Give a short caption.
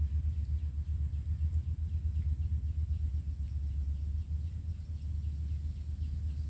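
Steady low rumble throughout, its level fluttering, with faint quick ticking high above it.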